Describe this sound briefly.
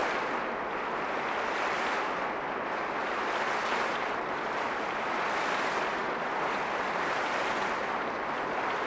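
Large audience applauding steadily.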